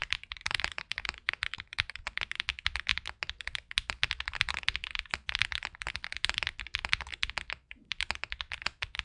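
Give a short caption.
Fast, continuous typing on custom mechanical keyboards: a dense stream of keystroke clacks, played on several boards in turn.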